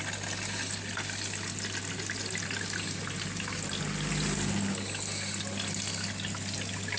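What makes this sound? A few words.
dishwasher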